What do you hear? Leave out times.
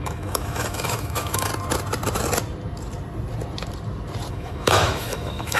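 Cardboard shipping box being handled and opened by hand: scraping and rustling along its taped edge.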